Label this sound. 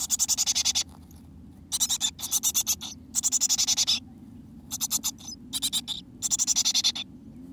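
chickadee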